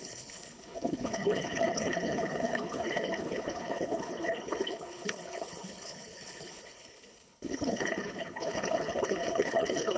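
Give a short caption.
Scuba regulator breathing heard from inside the dive: a quiet hiss of inhaling.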